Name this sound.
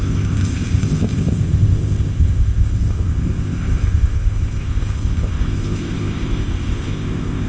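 lawn mower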